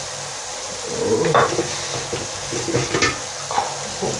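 Sliced onions, fried golden, sizzling faintly in oil in an aluminium kadhai, with several short scrapes and knocks of utensils against the pan, the loudest about a second in.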